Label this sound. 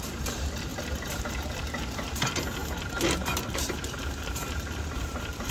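stationary engine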